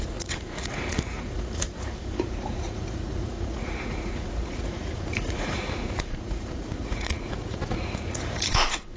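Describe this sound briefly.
Bubblegum popping and snapping at the mouth. Loud sharp pops come mostly in quick pairs.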